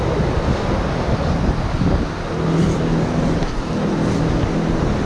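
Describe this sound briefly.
Steady, loud rushing noise with a low hum running through it, the kind made by running machinery or wind.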